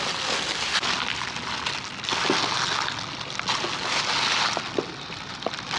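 Thin disposable plastic gloves crinkling and boiled chicken meat and skin being torn apart by hand: a crackling rustle with scattered small clicks and wet snaps.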